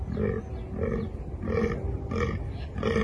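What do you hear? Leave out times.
Fallow deer buck groaning in the rut.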